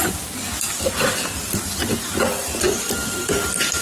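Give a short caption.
Flat-blade screwdriver prying the metal pad clips out of a Mazda 6 front brake caliper bracket: irregular metallic clicks, scrapes and clinks as the clips are levered loose.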